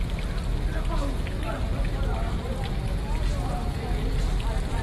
Sitting next to the fountain, Many elderly people in the park
Banqiao District, New Taipei City, Taiwan, 29 July 2015, ~17:00